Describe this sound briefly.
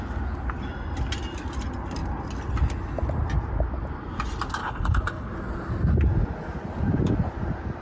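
Scattered light metallic clinks and rattles from handling stripped car-body parts, over low rumbling bumps.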